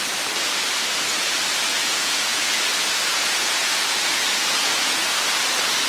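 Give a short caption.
Steady, even rushing noise of outdoor ambience.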